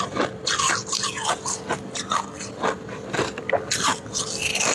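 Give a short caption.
Close-up crunching of freezer frost and ice being bitten and chewed, with frost scraped from the freezer shelves. Many short, sharp crunches come in quick, irregular succession.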